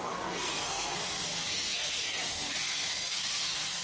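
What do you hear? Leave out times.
Henry canister vacuum cleaner running with its crevice tool.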